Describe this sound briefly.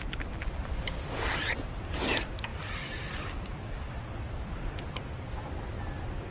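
Close handling of fishing tackle: two sharp clicks.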